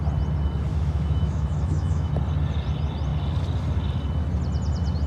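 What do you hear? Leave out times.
Outdoor ambience: a steady low rumble, with small birds chirping in two quick runs of short high notes.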